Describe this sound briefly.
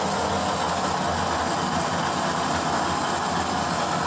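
Waste-oil burner stove running with a blue flame: a steady, even rushing noise of the blower-fed flame and its fan, unchanging throughout.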